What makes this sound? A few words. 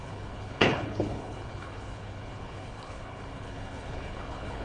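bowl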